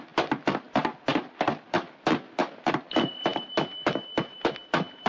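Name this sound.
knocking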